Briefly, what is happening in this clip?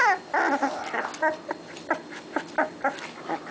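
Young blue-nose pit bull puppies crying.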